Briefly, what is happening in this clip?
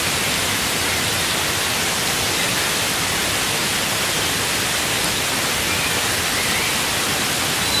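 Waterfall: a steady, unbroken rush of water pouring down over rocks.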